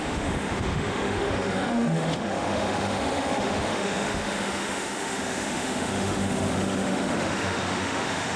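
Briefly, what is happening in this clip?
Diesel engine of a Class 156 diesel multiple unit running with a steady low hum, its Cummins underfloor engine working as the train stands and moves through the platform.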